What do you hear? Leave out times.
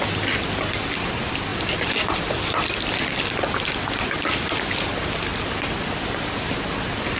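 A person chewing and biting spoonfuls of chocolate banana nicecream with crunchy toppings, close to the microphone.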